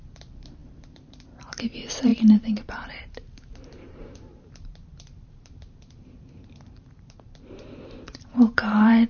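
A woman's soft-spoken voice close to the microphone: two short phrases, about one and a half seconds in and near the end, with faint clicks between them.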